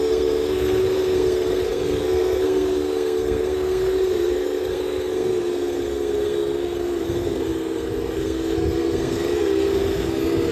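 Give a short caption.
Heng Long 1/16 Panzer IV F-2 RC tank driving through sand.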